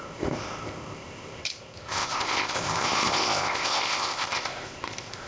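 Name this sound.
plastic bag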